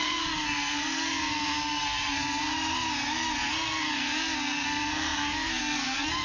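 GepRC Cinelog35 cinewhoop FPV quadcopter's brushless motors and ducted propellers whining. The pitch wobbles up and down as the throttle changes, heard up close from the onboard GoPro.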